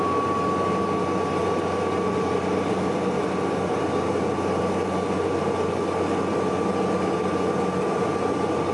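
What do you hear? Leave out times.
Cabin noise of a Saab 340B twin turboprop on its descent to land: its General Electric CT7 turboprop engines and propellers make a steady drone, heard from inside the cabin.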